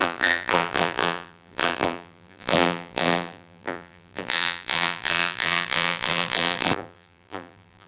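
Wooden mallet tapping notched walnut dividers together into their interlocking slots, partly through a wood block laid across the grid: a run of sharp wooden knocks, quick at first, two louder blows about two and a half seconds in, then an even series of about eight knocks that stops about six and a half seconds in.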